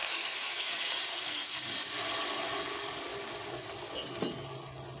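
Milk, sugar and egg mixture poured into a karahi of hot ghee-roasted semolina, a loud rushing splash and hiss that slowly dies away while it is stirred with a wooden spoon. A single light knock of the spoon comes near the end.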